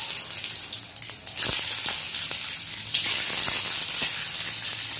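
Halved boiled eggs sizzling in hot oil in a frying pan, with a steady hiss. The sizzle grows louder about one and a half seconds in and again near the middle as more egg halves are laid in, with a few light taps.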